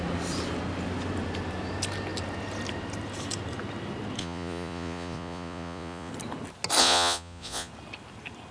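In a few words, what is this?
slurping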